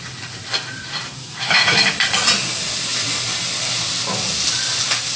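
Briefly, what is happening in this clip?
Food sizzling as it fries in a stainless steel pan on a gas burner.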